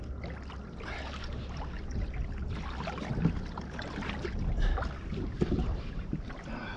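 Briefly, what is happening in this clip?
Seawater lapping and splashing irregularly against a sea kayak's hull, over a steady low rumble of wind on the microphone.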